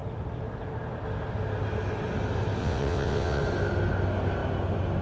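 Distant vehicle rumble: a steady low drone that swells about three to four seconds in, as something passes, then eases off.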